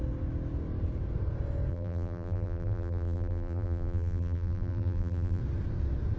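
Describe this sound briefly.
BMW E39 540i's V8 under full-throttle acceleration, heard from inside the cabin.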